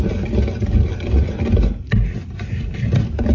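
Wire whisk beating thick rice-flour and coconut-milk batter in a ceramic bowl: soft, uneven stirring, with two sharp clicks of the whisk hitting the bowl, one a little past halfway and one near the end.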